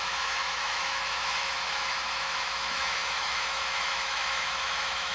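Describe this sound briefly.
Sky-Watcher AZ-GTi alt-azimuth mount's motors slewing at full speed on an automatic GoTo during star alignment: a steady whine with several held tones.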